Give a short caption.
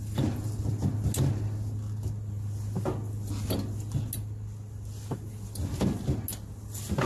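Plastic union fittings on a pool heater's PVC return lines being worked loose by hand and wrench, giving scattered clicks and knocks of plastic and tools.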